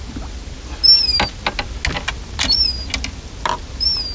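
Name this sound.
bird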